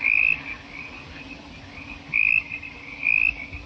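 Frogs chirping in a night ambience: a few short, high calls at irregular intervals, over a faint steady low hum.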